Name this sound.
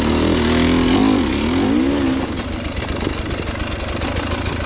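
dirt bike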